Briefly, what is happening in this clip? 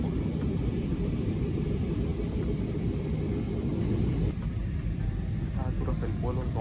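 Steady, loud rumble of a jet airliner's cabin in flight: engine and airflow noise, with a voice faintly heard over it.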